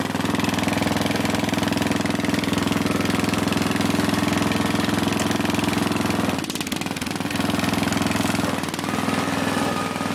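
Riding lawn tractor's small engine running steadily with a rapid, even chug, dipping briefly about six and a half seconds in.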